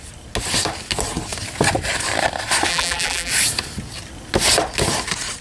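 Card stock being folded by hand along its score lines: irregular papery rustles and sharp creasing clicks.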